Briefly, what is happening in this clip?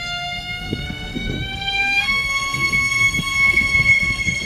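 Siemens electric multiple unit pulling away.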